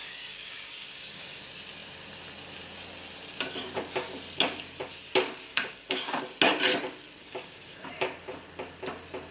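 Drumsticks and masala sizzling steadily in a kadai; from about three seconds in, a metal spatula scrapes and knocks against the pan in quick, irregular strokes as the mixture is stirred.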